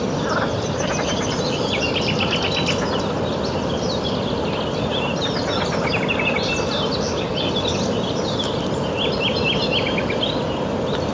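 Small songbirds chirping and singing in quick, overlapping notes over a steady outdoor background hiss. The sound cuts out for a moment just after the start.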